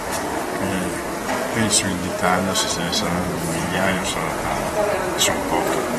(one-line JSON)
{"title": "San Michele Church, Pavia, Italy - 03 - October, Monday 6pm, 20C, local people passing by", "date": "2012-10-22 18:10:00", "description": "Warm evening, local people passing by, bikes, cars, a couple standing and watching the church facade", "latitude": "45.18", "longitude": "9.16", "altitude": "79", "timezone": "Europe/Rome"}